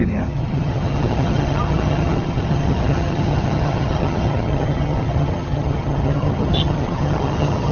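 A motorcycle cruising at highway speed, heard from the rider's seat: a steady rush of wind and road noise over the running engine.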